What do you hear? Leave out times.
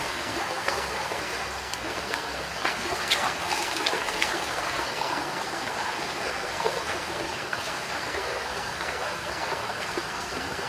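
Shallow muddy creek water running steadily over a flooded forest bank, with a few brief sharp sounds now and then.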